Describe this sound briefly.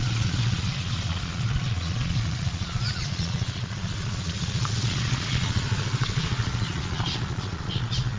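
Outdoor ambience of birds chirping over a steady low rumble, with motorcycles riding through floodwater on the road.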